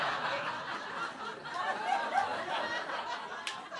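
Audience laughing, loud at first and then tapering off into scattered chuckles, with a single sharp click near the end.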